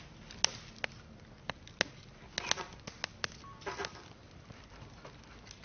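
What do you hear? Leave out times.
Wood campfire crackling, with irregular sharp pops from the burning logs.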